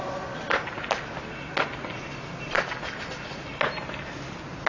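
Six sharp, separate clicks at uneven spacing, roughly a second apart, over a faint low hum.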